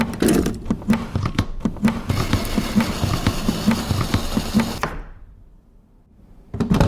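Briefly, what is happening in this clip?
Heinzelmann Chef X kitchen robot being set up and run: the power plug clicks in, the machine gives two short beeps, and parts are handled with knocks and clatter.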